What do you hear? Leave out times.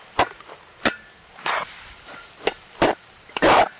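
A metal spatula scraping and clanking against a large steel wok as it tosses shredded cabbage and egg in a stir-fry. There are about ten irregular strokes, some short clanks and some longer scrapes along the pan.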